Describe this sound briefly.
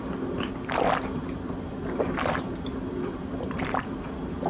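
Two people drinking beer from aluminium cans: gulping and swallowing with the liquid sloshing, and a few short clicks.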